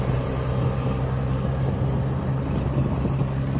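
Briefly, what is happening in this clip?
A road vehicle's engine running steadily at low speed close to the microphone, with a constant low drone and road noise.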